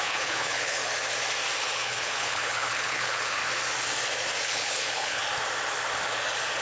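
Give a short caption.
Chow mein noodles, chicken and vegetables sizzling steadily in a hot stainless hybrid wok as they are tossed with wooden spatulas, over a constant low hum.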